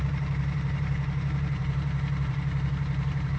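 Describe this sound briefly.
A boat's engine running steadily, heard on board as a constant, unchanging low drone.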